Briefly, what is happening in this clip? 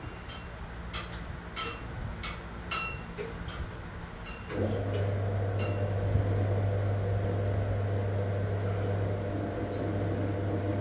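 About eight sharp metallic clinks with a short ringing tone, metal pieces knocking together.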